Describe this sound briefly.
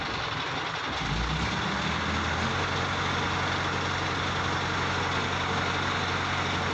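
Diesel engine of a truck-mounted crane running steadily as it hoists a steel roof truss.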